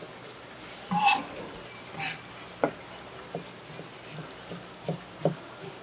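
Kitchen knife slicing raw sea cucumber on a cutting board, each cut ending in a light tap of the blade on the board, two to three a second in the second half. Two short, louder scraping sounds come a second or two in.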